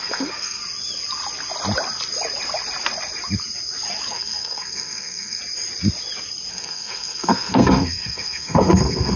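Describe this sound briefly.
Steady high-pitched drone of a tropical forest insect chorus.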